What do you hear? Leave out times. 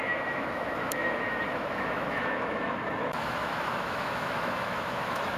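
Jet airliner engines at high power on take-off: a steady rumbling roar with a thin high whine slowly dropping in pitch.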